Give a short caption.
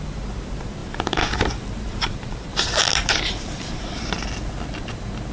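Paper rustling as a CD booklet's glossy page is turned by hand.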